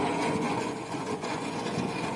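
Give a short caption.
Hyundai 210 crawler excavator's diesel engine running steadily under load, with a few sharp knocks and cracks as the bucket works broken asphalt slabs.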